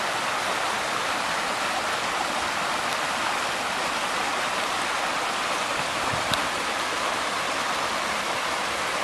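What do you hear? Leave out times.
Rain-swollen creek rushing steadily over rocks in small cascades.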